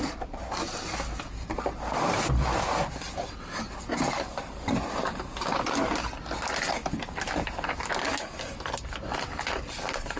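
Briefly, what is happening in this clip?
Unboxing a cardboard box by hand: scattered knocks and thumps as the box is handled and its flaps opened, with rustling and crinkling of plastic packaging.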